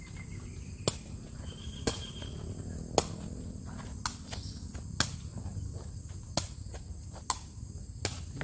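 A woven takraw ball being kicked back and forth: sharp, crisp cracks of foot on ball about once a second.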